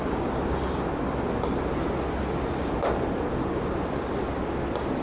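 Chalk scratching on a chalkboard in short, faint strokes as a diagram is drawn, with one sharp tap about three seconds in.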